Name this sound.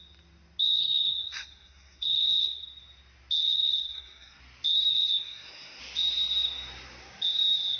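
whistle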